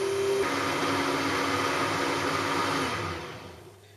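Hand-held immersion blender running in a plastic jug of whipped evaporated milk and coffee mixture: a steady motor whine that drops to a lower pitch under a second in, then winds down and stops near the end.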